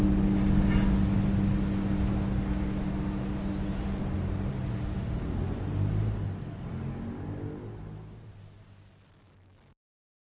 Hotel De Ville, Armentières, France - Armentières - Carillon
Armentières
Beffroi de l'hôtel de ville - carillon
Ritournelles automatisées pour 16h et 16h30